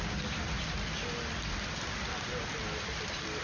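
Steady rain, an even hiss with no thunderclap, and faint voices in the background.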